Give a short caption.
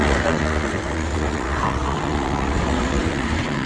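Road traffic on a wet road.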